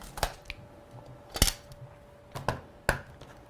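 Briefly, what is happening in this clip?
Irregular light clicks and knocks of an acrylic stamp-positioning platform and its magnets being handled as its plate is lowered and pressed down to stamp a card.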